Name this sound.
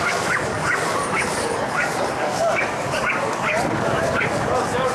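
animal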